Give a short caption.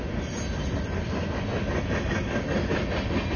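Freight train's covered hopper cars rolling past at steady speed: a continuous rumble of steel wheels on rail, with rhythmic clacking over rail joints and sharper clicks and knocks from the car couplings and trucks.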